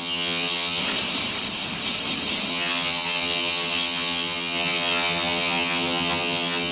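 Bright Star pull-string colour smoke grenades burning, giving off a steady hiss as the smoke vents, with a brief click about two and a half seconds in.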